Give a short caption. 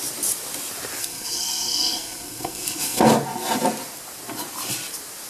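Two handling knocks in a quiet small room.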